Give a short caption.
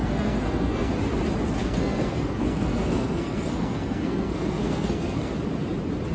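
Express subway train running through the station without stopping.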